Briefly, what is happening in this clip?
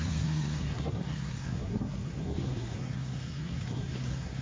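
Light single-engine airplane's piston engine and propeller running at run-up power during the pre-takeoff magneto check.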